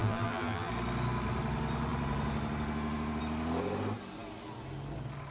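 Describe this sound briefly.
Heavy diesel truck engine revving hard in repeated surges.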